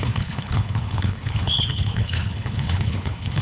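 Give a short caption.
Many basketballs being dribbled at once on a sports hall floor, a dense, continuous patter of overlapping bounces.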